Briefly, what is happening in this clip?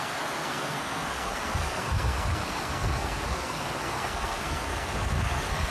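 Mountain stream running steadily over rocks and shallow riffles, a continuous rushing of water.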